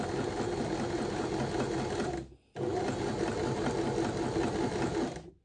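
Janome My Style 20 sewing machine running at speed, stitching the first side of a four-step buttonhole. It runs for about two and a half seconds, stops briefly, runs about as long again, then gives a short burst near the end.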